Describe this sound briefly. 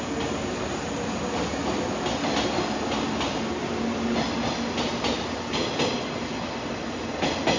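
Yellow JNR-era electric multiple unit running past along the platform: a steady motor and running hum.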